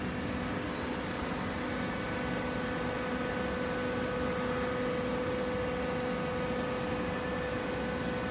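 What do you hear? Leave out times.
Horizontal hydraulic baler's power unit running.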